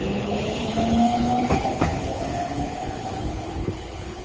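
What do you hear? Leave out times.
JR Central Series 313-3000 electric train pulling away, its Toshiba IGBT VVVF inverter and traction motors giving a whine of several tones that climb slowly in pitch as it accelerates. A few sharp clicks come from the wheels on the track over a low rumble, and the sound fades as the train moves off.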